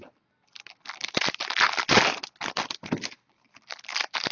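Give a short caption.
Foil trading-card pack wrappers being torn open and crinkled, one pack after another.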